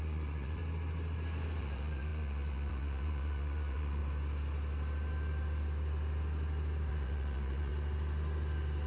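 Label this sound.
truck engine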